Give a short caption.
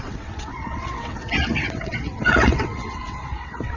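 Gamefowl roosters crowing and clucking.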